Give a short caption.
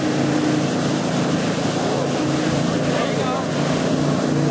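Motorboat engine revving up.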